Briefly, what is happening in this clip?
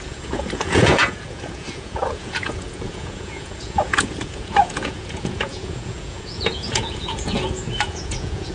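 Peach slices pushed off a metal tray into a large aluminium pot: a handful of knocks and clinks of metal on metal and fruit dropping in.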